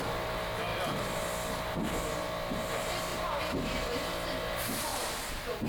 新北市政府, New Taipei City, Taiwan - Construction carpentry
Exhibition site construction